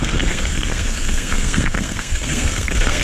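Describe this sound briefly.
Mountain bike riding fast down a dirt and gravel trail: tyres and frame clattering and crackling over the rough ground, with wind rushing over the body-worn camera's microphone.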